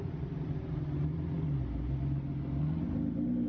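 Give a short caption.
Nissan GT-R's twin-turbo V6 revving as the car pulls away, its note rising and falling in pitch.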